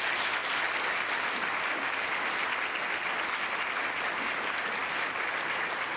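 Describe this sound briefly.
Audience applause that breaks out all at once and holds steady.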